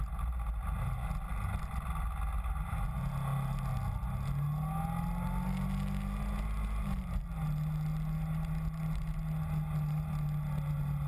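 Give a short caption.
Kawasaki Ninja 250 parallel-twin engine running under way.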